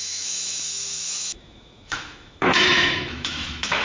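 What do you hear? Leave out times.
Hand-filing and hacksawing the band saw's vise handle clamped in a bench vise.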